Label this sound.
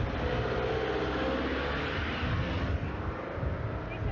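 wind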